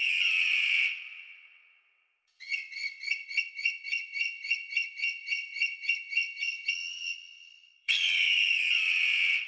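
Bird of prey calling: a long, slightly falling scream, then a rapid series of piping notes, about four a second, ending in a held note, then another long falling scream.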